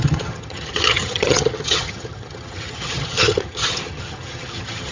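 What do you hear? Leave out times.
Wet sponge squeezed and pressed by a rubber-gloved hand in a bowl of creamy laundry-powder paste.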